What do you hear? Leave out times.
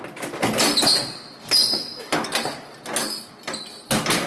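An apartment door being handled and opened.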